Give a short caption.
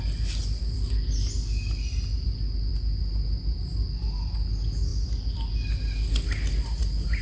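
Steady high-pitched insect drone, with scattered short chirps and a few brief rustles.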